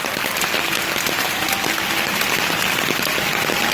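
Rain falling, with dense, irregular drops ticking close to the microphone over a steady hiss.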